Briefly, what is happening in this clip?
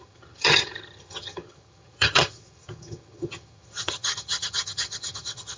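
Quick rubbing and dabbing strokes of an ink applicator against the torn edges of a paper scrap, inking them.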